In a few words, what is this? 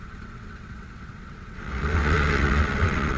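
ATV engine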